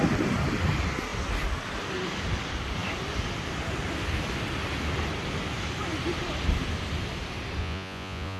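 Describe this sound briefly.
Wind buffeting the phone's microphone over the steady wash of ocean surf.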